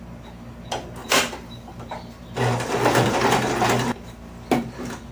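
Electric sewing machine stitching in one short run of about a second and a half, a little past the middle. A sharp click, the loudest sound, comes about a second before the run, and a smaller one shortly after it.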